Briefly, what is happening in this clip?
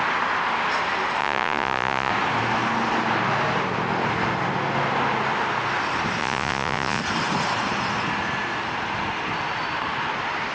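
Heavy utility truck diesel engines running steadily, their pitch stepping up and down a few times.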